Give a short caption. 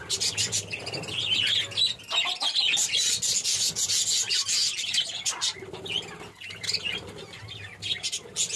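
A flock of budgerigars chattering and chirping in fast, dense twitters, with wings fluttering now and then as birds fly between perches.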